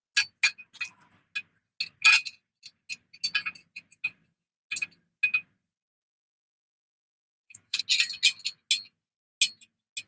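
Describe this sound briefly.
Metal clinks and clicks of bolts and hand tools as a steel engine stand mounting plate is bolted to the back of a 5.4L engine block, some clinks briefly ringing.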